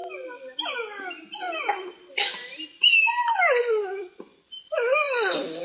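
Dog whining and howling in several drawn-out cries that slide in pitch, mostly falling, begging to be let out of its kennel cage.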